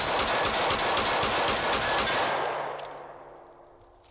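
A 9mm semi-automatic pistol fired in rapid succession, about four shots a second. The string stops about two and a half seconds in and the report echoes away.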